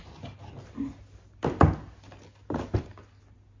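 Rustling and knocking of cardboard packaging and clothes being handled, with two louder short bursts about two and three seconds in, then quiet.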